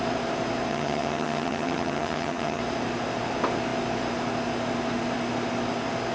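Steady hum of commercial kitchen machinery, with steady tones running through it. One light tap of a chef's knife on a plastic cutting board comes about three and a half seconds in.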